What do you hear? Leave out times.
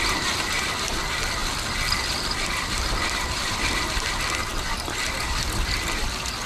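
Steady sound of water and wind along the reservoir shore.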